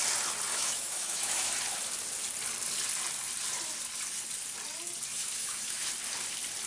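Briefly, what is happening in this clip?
Shower spray running onto a baby in a plastic infant bathtub: a steady hiss of splashing water.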